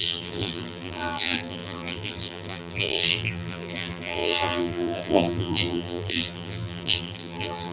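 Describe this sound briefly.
Eating sounds: metal forks tapping and scraping on disposable plates of hakka noodles.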